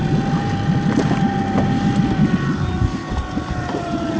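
Knocks and clunks of footsteps and gear being handled on a jon boat's deck, over a steady motor whine that slowly drops in pitch toward the end.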